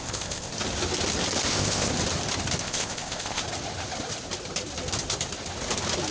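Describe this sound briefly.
A flock of domestic pigeons cooing as they crowd together to feed, under a loud rushing, rustling noise.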